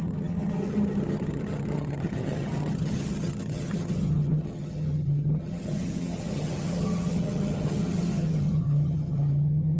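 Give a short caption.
Supercharged 2007 Honda Civic Si 2.0-litre four-cylinder engine, heard from inside the cabin, revving hard as the car pulls away and accelerates on track.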